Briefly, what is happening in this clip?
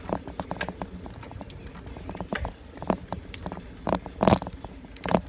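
A bicycle being ridden, with the phone filming from it.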